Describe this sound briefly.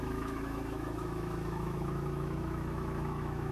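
Audi sedan's engine running at low revs as the car pulls slowly out of the garage.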